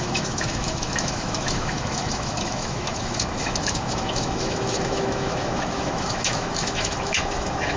Utena, Lithuania, tiny ice
wind and waves are playing with tiny ice on the lake